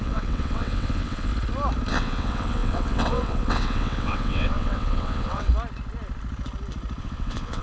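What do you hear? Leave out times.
Several dirt bike engines idling together at a standstill, a steady running hum.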